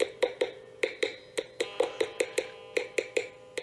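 Rapid tapping with a small metal tool on a Parker Fly's piezo bridge saddle, about five taps a second, each tap ringing briefly. This is a tap test: the taps come through, a sign that the unglued saddle cap is conducting to the piezo element beneath it.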